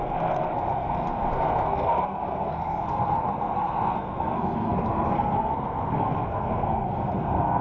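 Blue Angels F/A-18 jet flying past low over the airfield: loud, steady jet engine noise with no clear pitch.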